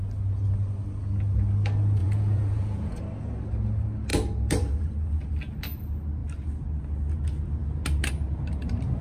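Click-type torque wrench tightening car lug nuts to 120 ft-lb. It gives several sharp clicks, some in quick pairs, as the nuts reach the set torque, over a steady low hum.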